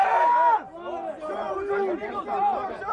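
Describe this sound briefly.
Several men shouting over one another at once. They are recruits and drill instructors yelling during pull-ups, and no single voice stands out.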